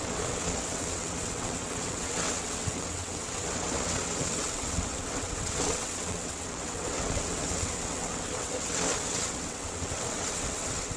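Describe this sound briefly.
Sea waves breaking and washing against a rocky shoreline: a continuous rushing surf that swells and ebbs.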